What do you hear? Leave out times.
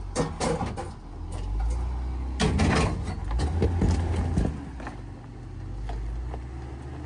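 A vehicle running, with a steady low engine and road rumble.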